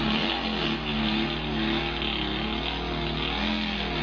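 A man imitating a vehicle engine with his mouth: a continuous buzzing engine drone whose pitch wavers gently up and down, like a motor being revved.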